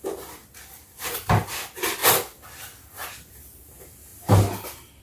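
Cardboard box and packaging being handled while a microphone is taken out: rubbing and scraping of card, with two dull thumps, about one and a half seconds in and near the end.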